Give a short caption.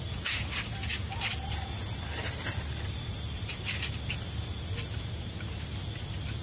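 Aluminium foil crinkling and rustling under hands working a fish laid on it, with a few sharp crackles.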